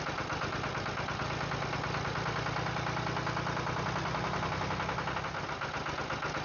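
Tractor engine running at a steady idle-like pace, a fast, even chugging putter over a low hum, as the miniature tractor works the field.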